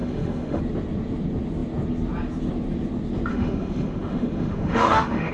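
A passenger train running, heard from inside the carriage: a steady low rumble of wheels on rail and the train's drive. About five seconds in, an on-board announcement begins over it.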